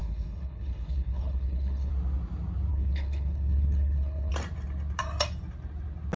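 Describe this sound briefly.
Metal parts of a casting mould clinking and knocking as they are set into place, a few separate clinks over a steady low hum.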